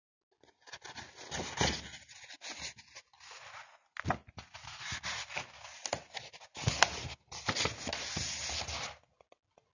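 Paper pages of a book being turned and handled by fingers: a run of dry rustles and crinkles with a few sharp flicks, stopping shortly before the end.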